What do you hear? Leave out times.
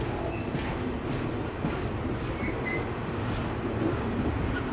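Container wagons of a freight train rolling past: a steady low rumble with irregular clicks from the wheels and a few brief, faint high squeaks.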